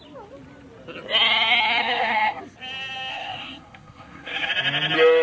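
Sheep bleating: three wavering calls. The first and last are loud, and the middle one is quieter.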